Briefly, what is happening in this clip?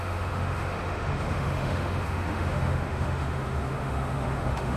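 Tractor engine running steadily while driving the hydraulic crane of a forestry trailer.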